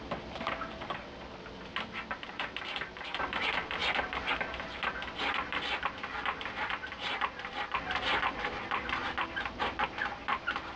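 A cat digging with its front paws at the corner of a hard shelf: quick, irregular scratching and clicking of claws on the hard surface, several strokes a second.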